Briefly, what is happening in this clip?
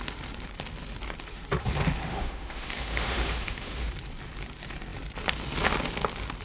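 Gloved hands crushing and squeezing dyed gym chalk in a tray.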